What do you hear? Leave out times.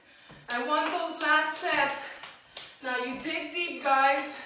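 Speech: a woman talking in short phrases with brief pauses between them.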